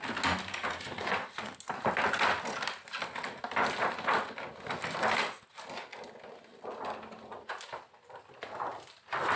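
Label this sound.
plastic sheet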